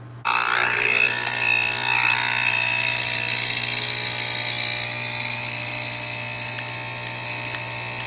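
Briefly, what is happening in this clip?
Espresso machine running while espresso pours into a mug.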